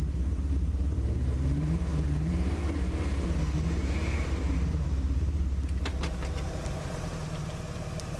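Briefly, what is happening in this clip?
Jeep engines working at low speed as the Jeeps crawl up a rutted, rocky off-road trail, the engine note rising and falling with the throttle.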